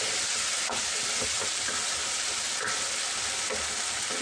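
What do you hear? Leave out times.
Green peas and masala sizzling in a kadai on high heat while a spatula stirs them.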